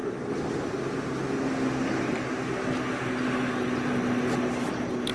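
Steady rumble of a passing vehicle outdoors, with a low droning tone held through the middle, and a short rattle of clicks near the end.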